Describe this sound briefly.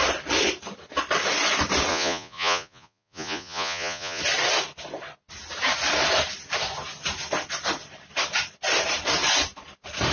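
Long latex modelling balloons being twisted and bent by hand: a busy, irregular run of rubber squeaks and rubbing, rubber on rubber.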